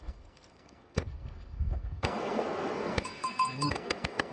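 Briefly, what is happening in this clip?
Quick-cut snatches of outdoor sound, each cut marked by a sharp click.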